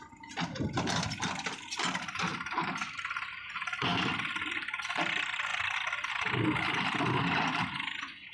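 JCB 3DX backhoe loader's diesel engine running while its backhoe bucket digs into dry, stony ground, with irregular knocks and clatter throughout.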